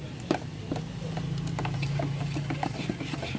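Two metal gallon cans of epoxy enamel being stirred by hand with flat sticks, the sticks giving irregular knocks and clicks against the can walls. Under it runs a low engine-like hum that grows louder for a couple of seconds in the middle.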